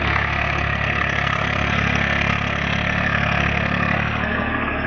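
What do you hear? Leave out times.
Eicher 333 tractor's three-cylinder diesel engine running steadily under load, working a 7-foot rotavator off the PTO as it tills.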